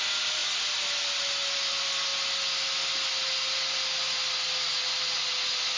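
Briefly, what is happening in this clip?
Electric angle grinder running steadily with its disc cutting metal: a constant high hiss with a steady motor whine.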